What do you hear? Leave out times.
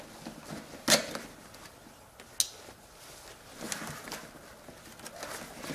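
Heavy waterproof fabric of a motorcycle dry saddlebag rustling and crinkling as a stiff plastic stiffener plate is wrestled out from inside, with scattered sharp clicks and knocks.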